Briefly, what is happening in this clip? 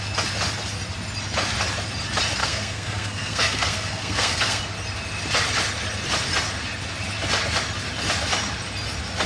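Diesel locomotive engine running as it passes.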